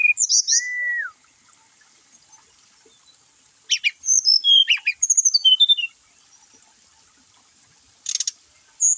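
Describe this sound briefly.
Brown-chested jungle flycatcher singing: five short phrases of clear whistled notes, mostly falling in pitch.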